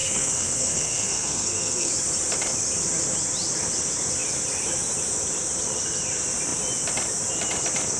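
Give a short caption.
Steady, high-pitched drone of a forest insect chorus.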